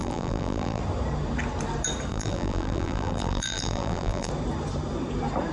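Spoons clinking against dishes while eating ice cream: a handful of sharp, scattered clinks with a short ring, the loudest about three and a half seconds in, over a steady low hum.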